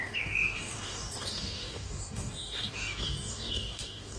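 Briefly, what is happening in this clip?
Small birds chirping and singing, short rising and falling calls scattered through, over a steady low outdoor hum.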